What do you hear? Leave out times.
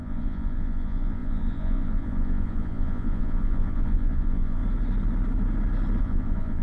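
Heavy diesel truck engines running with a steady low rumble as a neighbouring truck creeps forward into its parking spot.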